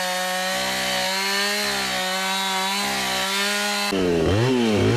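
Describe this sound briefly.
Gas chainsaw running at high revs while cutting into a felled tree trunk.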